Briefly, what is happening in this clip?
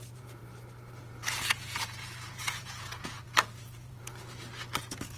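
A sheet of paper being handled and folded into a tray: irregular rustling and crinkling with a few sharp clicks as paper clips are slipped onto the folded corners, over a steady low hum.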